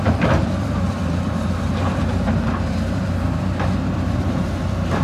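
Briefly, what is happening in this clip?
Hyundai 220 crawler excavator's diesel engine running steadily, with scattered metal clanks and knocks from the machine at work.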